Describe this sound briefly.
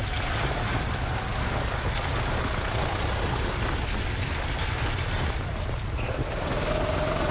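Go-kart engine running at speed, its pitch rising and falling again and again as it accelerates and lifts through the corners, over a heavy low rumble.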